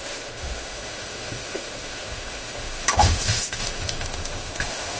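Vermicelli frying in oil in an aluminium pot, a steady sizzle as it toasts toward golden. About three seconds in, a metal spoon stirs it, scraping against the pot.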